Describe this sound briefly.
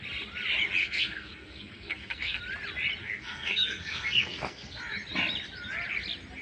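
Many birds chirping and calling together in a morning chorus, with crows cawing among them, over a low steady hum.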